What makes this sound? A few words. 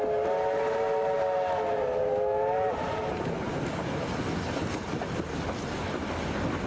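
train whistle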